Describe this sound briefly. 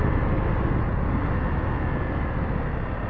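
Steady low rumble of vehicle and road noise, slowly fading.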